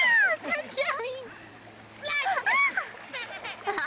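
A toddler squealing and laughing in high-pitched bursts, three times, while water splashes around him.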